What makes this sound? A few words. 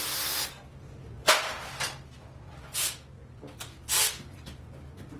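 power tool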